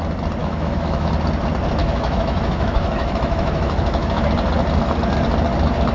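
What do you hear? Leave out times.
Muscle car engines idling with a steady low rumble at the starting line, slowly getting louder.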